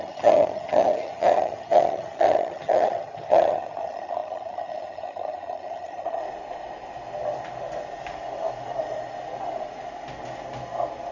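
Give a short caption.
Sound module of an LGB 20753 model steam locomotive playing its coasting sound through the loco's speaker.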